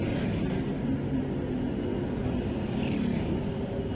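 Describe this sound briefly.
Steady low rumble of a moving road vehicle.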